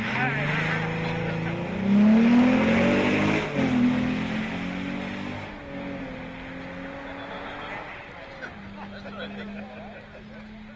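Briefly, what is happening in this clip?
Dodge Avenger rally car driven hard.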